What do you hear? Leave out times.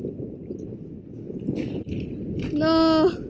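Wind buffeting a head-mounted camera's microphone, a steady low rumble with a few short rustles.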